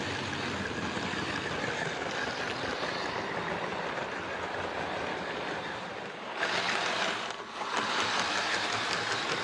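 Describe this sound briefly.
Model diesel train running along the layout track, a Piko BR110 locomotive hauling container wagons.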